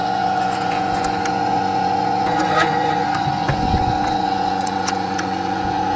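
Wenxing vertical key-cutting machine running: a steady motor whine from its spinning cutter, with a few light clicks as a key is worked in the clamp.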